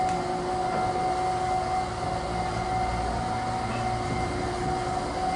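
Old freight elevator car travelling in its shaft, its geared traction machine running with a steady hum and whine over a low rumble.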